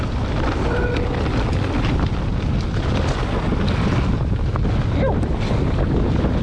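Wind buffeting the action camera's microphone as a mountain bike rides down a dirt trail, a loud steady rush with scattered clicks and rattles from the bike and tyres on the ground.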